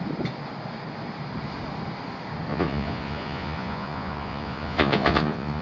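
Pickup truck's 5.3-litre V8 idling steadily, with a few sharp clicks and knocks over it and a quick run of them about five seconds in.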